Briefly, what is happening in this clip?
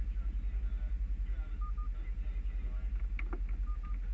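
Polaris RZR side-by-side's engine and drivetrain running as it drives over a rough dirt trail: a steady low rumble with a fast pulsing.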